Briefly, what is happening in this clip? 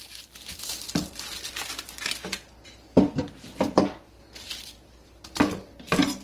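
Cling film being peeled and torn off foam meat trays, with crinkling and handling noises.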